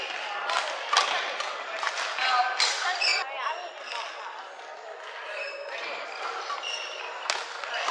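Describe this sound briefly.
Badminton rally sounds on a wooden indoor court: sharp racket hits on the shuttlecock and players' shoes squeaking and stepping, repeated irregularly throughout, in a reverberant hall. Background chatter from the hall runs underneath.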